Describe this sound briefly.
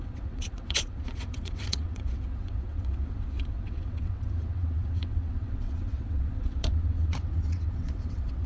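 Tools and small metal parts clicking and tapping irregularly as they are handled, over a steady low rumble.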